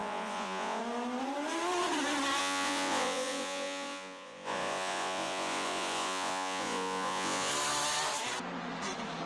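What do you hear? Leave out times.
Racing car engines at full throttle as cars run up a hill-climb course, one after another, each engine revving up and falling back at gear changes.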